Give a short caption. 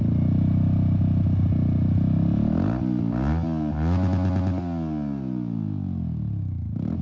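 Yamaha R15 V3's single-cylinder engine through an aftermarket Akrapovic exhaust with catalytic converter, loud and bassy. It is revved repeatedly with the bike standing, the pitch sweeping up and falling back several times.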